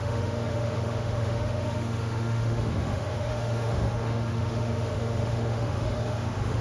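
Twin Yamaha 200 hp outboard motors running steadily at cruising speed, a constant drone under the rushing wash of the wake.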